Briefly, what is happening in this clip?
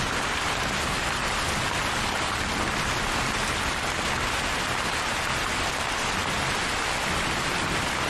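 Steady rain with a roll of thunder.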